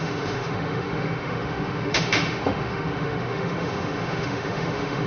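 A spatula stirring fried dal and peanuts into thick jaggery syrup in a stainless steel pot, with a sharp knock against the pot about two seconds in. A steady low hum runs underneath.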